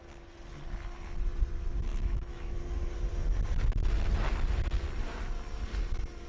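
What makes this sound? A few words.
RC helicopter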